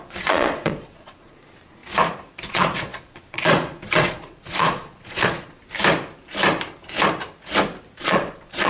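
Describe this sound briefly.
Large chef's knife chopping red bell pepper on a plastic cutting board.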